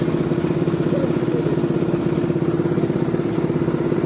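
Concrete mixer's engine running steadily with an even, rapid chugging beat and a strong steady hum.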